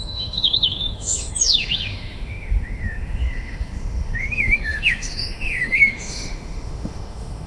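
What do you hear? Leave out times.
Several songbirds singing and calling throughout, in overlapping short chirps, trills and quick rising and falling notes, over faint low background noise.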